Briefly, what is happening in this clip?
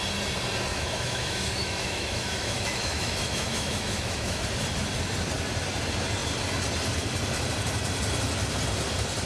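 Freight train rolling past, with a steady low rumble of wheels on the rails that holds for the whole stretch.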